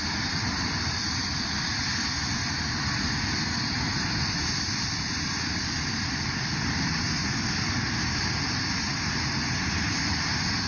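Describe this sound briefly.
Eurocopter EC135 air ambulance helicopter running on the ground, its turbine engines and rotor making a steady, loud whine and rush.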